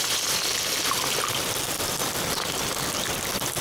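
Water poured from a plastic bottle into a hot, steaming skillet of vegetables: a steady trickling pour.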